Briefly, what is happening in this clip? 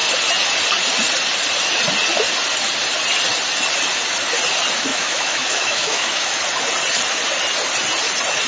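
Fast-flowing river rushing steadily, with small splashes and gurgles over the rush.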